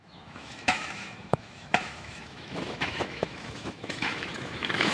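A shovel working gravelly dirt: a few sharp knocks of the blade in the first two seconds, then softer scrapes and taps. A gritty noise builds near the end.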